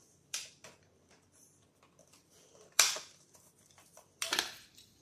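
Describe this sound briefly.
Sharp plastic clicks and snaps of a VHS cassette's shell and front flap being worked apart by hand: a few separate clicks.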